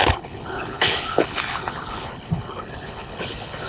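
Forest insects buzzing steadily at a high pitch, with a few short crunches and rustles of dry leaf litter being walked on or disturbed, the loudest about a quarter second in.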